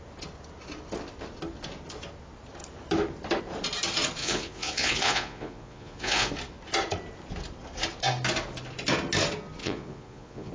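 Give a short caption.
Clicks and clattering rattles of hands working inside an open metal computer tower case, handling cables and drive parts.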